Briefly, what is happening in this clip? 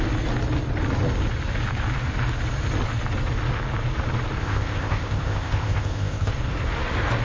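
Mountain bike descending a trail: steady wind buffeting the camera's microphone over the rumble of tyres on the dirt, with a few small clicks and rattles from the bike.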